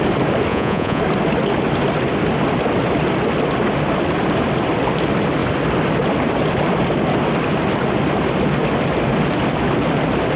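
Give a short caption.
Shallow mountain river running over boulders and small rocky cascades: a steady, even rush of water that does not change.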